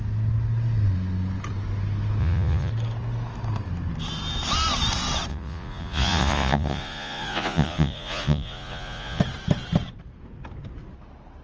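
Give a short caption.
Power drill driving long screws into a vinyl-sided wall.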